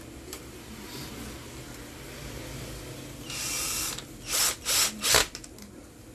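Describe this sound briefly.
Cordless drill-driver driving screws into a hand mixer's housing.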